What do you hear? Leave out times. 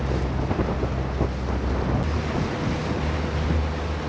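Outboard motor of a small aluminium boat running steadily underway, a low even hum, with wind buffeting the microphone and water rushing along the hull.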